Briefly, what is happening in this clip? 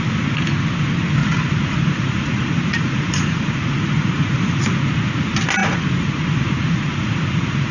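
A handful of light clicks and clinks from food and kitchen utensils being handled on a cutting board and stainless steel tray.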